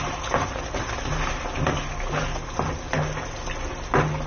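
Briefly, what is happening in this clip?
Thai green curry in coconut milk simmering in a non-stick pan.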